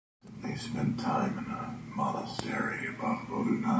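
A man speaking softly, close to a whisper, with one brief click about halfway through.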